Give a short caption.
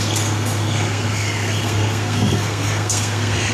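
A steady low machine hum.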